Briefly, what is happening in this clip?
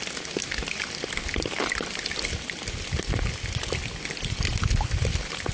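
Rain falling steadily, with many close individual drops tapping and splashing on a surface over a constant hiss.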